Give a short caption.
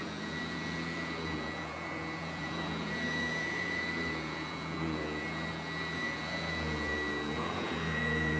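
Sanitaire S675 upright vacuum cleaner running on a rug. Its plastic-top motor makes a steady high whine over a low hum.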